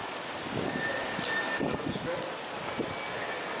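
Steady outdoor ambient noise with faint, indistinct voices in the first half and a single sharp click about one and a half seconds in.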